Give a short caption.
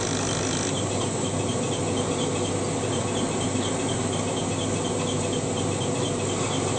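A steady low hum over faint hiss.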